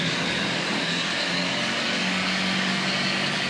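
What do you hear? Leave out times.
Dual-motor electric 2022 Ford F-150 Lightning running on a four-wheel roller dyno: a high drivetrain whine climbs steadily in pitch as the wheels and rollers speed up, over a loud rushing of tyres on the rollers.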